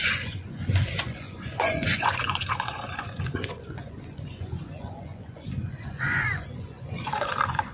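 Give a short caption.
Tea being poured from a steel ladle into steel tumblers: faint splashing and trickling of liquid in short bursts.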